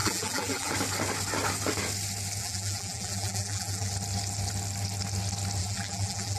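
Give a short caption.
Turmeric-coated hard-boiled eggs sizzling as they shallow-fry in oil in an aluminium frying pan, with a steady low hum underneath. A few bursts of clattering come as the pan is shaken and the eggs roll against it.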